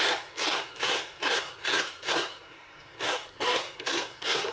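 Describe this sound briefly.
Broccoli being grated on a metal hand grater to make broccoli rice.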